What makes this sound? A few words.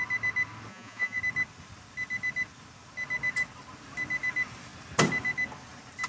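car chime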